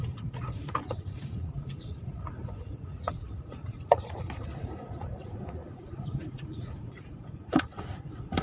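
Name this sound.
plastic containers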